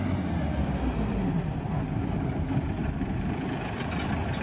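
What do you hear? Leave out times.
FMWorld Bimo X rice combine harvester running.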